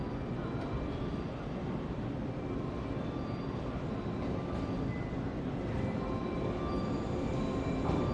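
JR 115 series electric multiple unit running in toward the platform, its running noise growing steadily louder as it approaches.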